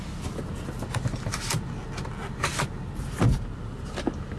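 Light clicks and knocks of hands handling fittings in a car cabin over a steady low hum, with one heavier thump about three seconds in.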